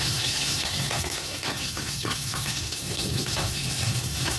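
Food frying in oil in a wok over a gas burner: a steady sizzle with scattered sharp crackles.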